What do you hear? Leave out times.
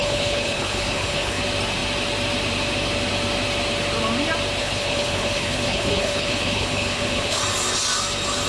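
A G Paik sliding-table saw running steadily, its motor and spinning blade giving a constant whine over a steady rush of noise.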